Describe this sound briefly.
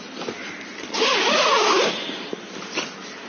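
Zipper on a padded fabric carrying bag being pulled open in short runs.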